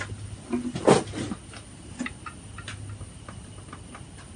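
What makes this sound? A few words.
ratchet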